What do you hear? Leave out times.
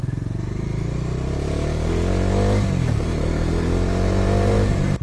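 Motorcycle engine running at low road speed.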